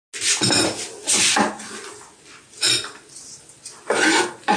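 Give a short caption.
A chef's knife and hands scraping shredded cabbage across a wooden cutting board and knocking it into a glass bowl.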